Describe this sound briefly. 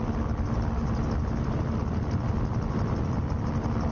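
Gyrocopter in flight, heard from its open cockpit: the engine running steadily with wind rush over the microphone.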